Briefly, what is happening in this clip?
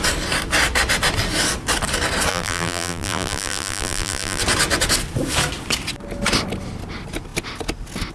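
Snap-off utility knife blade scraping and cutting through the overhanging edge of thin wood veneer, trimming it flush. Scattered clicks and scrapes.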